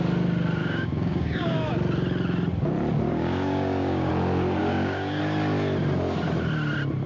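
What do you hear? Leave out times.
Several motorcycle engines running and revving loudly together.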